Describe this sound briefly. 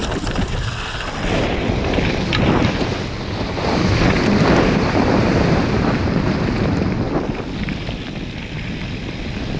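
Wind buffeting a helmet camera's microphone on a fast mountain-bike descent, over the rumble of tyres on dirt and gravel and a few sharp rattles from the bike.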